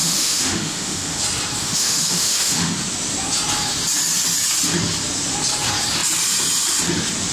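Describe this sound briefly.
Automatic rigid box making line running.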